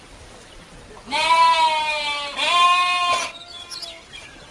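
Goat kid bleating: two long bleats in quick succession, starting about a second in.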